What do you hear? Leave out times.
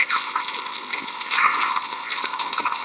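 Underwater ambience picked up by a submerged camera: a constant crackling, fizzing hiss of seawater, with a few louder swishes of water movement.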